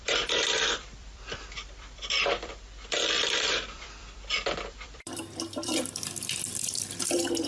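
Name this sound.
water tap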